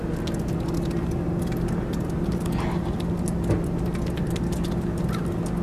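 Steady snowy-day ambience: an even hiss with a constant low hum and scattered faint ticks.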